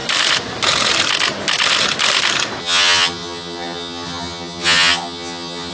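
Press photographers' cameras firing in rapid bursts of shutter clicks, one short burst after another for about three and a half seconds, then a lull and one more burst about four and a half seconds in.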